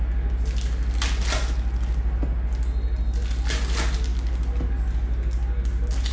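Foil trading-card pack wrappers crinkling and tearing open in several short, hissy bursts of rustle, over a steady low hum.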